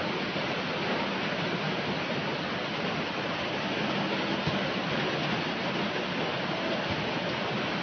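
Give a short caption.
Heavy rain falling steadily: a dense, even hiss that keeps up at the same loud level throughout.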